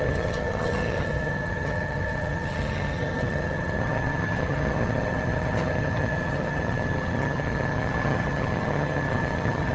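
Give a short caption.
Scania OmniCity bus heard from inside the cabin: the engine running under a steady mix of whining tones and rumble.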